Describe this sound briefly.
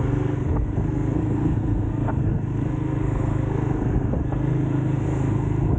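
Rusi KRY 200cc dirt bike's single-cylinder engine running under way.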